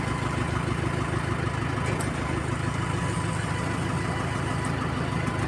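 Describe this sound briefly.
Combine harvester's diesel engine running at a steady idle.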